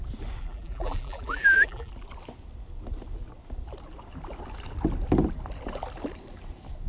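Water and wind noise around a fishing kayak while the angler plays a hooked fish, with scattered knocks from handling the rod. A short rising squeak about a second in.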